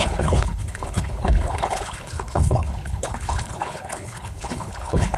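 Canoe being paddled on a lake: water noise with several low, dull thumps one to a few seconds apart.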